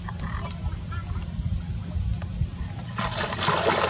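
Water splashing hard as baby monkeys thrash in a muddy pond, loudest for about the last second. A short, high animal call sounds about half a second in.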